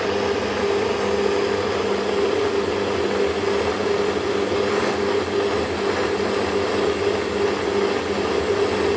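Small cup blender's motor running steadily, blending soaked purple sea moss into a thick gel.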